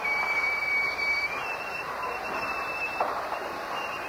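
Sounds around a steam-hauled passenger train at a station, on an old recording: a hiss of background noise with a thin, steady high tone that steps up in pitch about one and a half seconds in, and a single clank about three seconds in.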